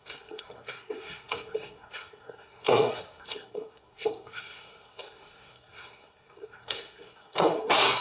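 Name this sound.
dough kneading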